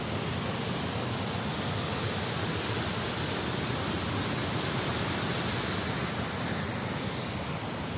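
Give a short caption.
A waterfall and the whitewater cascades below it rushing steadily over boulders.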